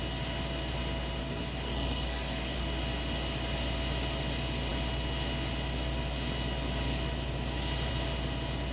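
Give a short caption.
A steady, unchanging hum with faint hiss and several constant tones, with no distinct events.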